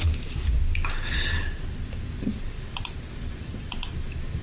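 A few sparse, sharp clicks from computer use, the last two each a quick double click.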